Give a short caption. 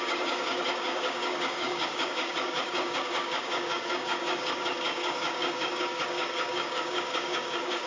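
Serdi 100 valve seat machine's spindle turning a seat cutter through a 70-degree inside cut on a newly installed hardened exhaust seat in a Pontiac 455 cylinder head.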